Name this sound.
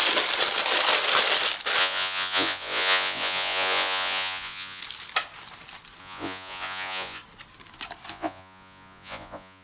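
plastic bag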